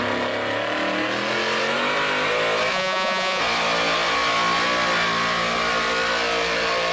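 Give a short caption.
A 4x4 pickup truck's engine at full throttle dragging a pulling sled.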